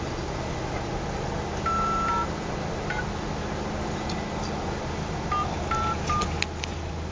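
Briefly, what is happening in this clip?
Mobile phone keypad beeping as a number is dialed.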